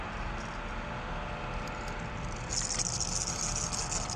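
Fishing reel being cranked as a small catfish is reeled in: a fast, high rattling whir that starts a little over halfway through. Under it runs a steady hum of road traffic.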